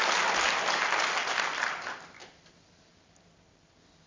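Audience applauding a shot in the break, dying away about two seconds in.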